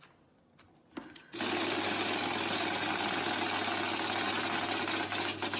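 Banknote counting machine running, feeding a stack of 50-euro notes through with a steady whir over a constant low hum. It starts about one and a half seconds in, after a few light ticks of the notes being handled.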